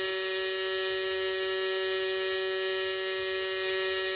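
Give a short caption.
AC TIG welding arc on thin aluminum from an Everlast 210EXT set to a triangle waveform at about 200 Hz AC frequency.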